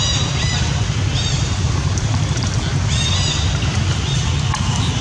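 A few short, high-pitched chirping animal calls, in quick clusters, over a steady low rumble. A single sharp click comes about four and a half seconds in.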